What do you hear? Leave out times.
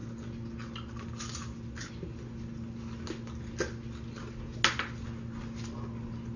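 Several people crunching and chewing caramel-coated popcorn.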